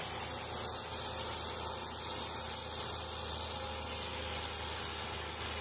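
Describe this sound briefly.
Diesel tractor engine running with a steady low drone while hitched to a heavily loaded sugarcane trolley.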